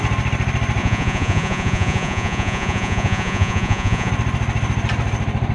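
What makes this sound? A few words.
sawmill engine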